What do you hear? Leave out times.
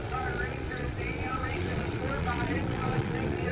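A pack of IMCA Sport Mod dirt-track race cars running together around the oval, their V8 engines blending into one steady drone.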